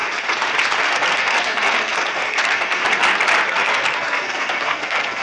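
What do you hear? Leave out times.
Audience applauding.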